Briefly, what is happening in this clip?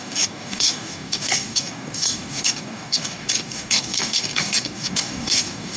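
A machete chopping at a long wooden pole.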